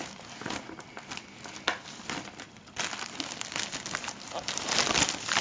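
Plastic bag crinkling and rustling as a boxed fireworks cake is handled on it: a few scattered crackles at first, then steady rustling from about three seconds in, getting louder.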